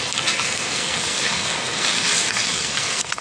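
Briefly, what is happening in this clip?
Steady rushing, pattering water noise.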